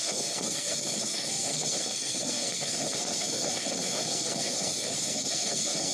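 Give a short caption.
Oxy-acetylene welding torch flame hissing steadily while welding a steel tube, with faint irregular ticks as the filler rod is dipped into the weld pool.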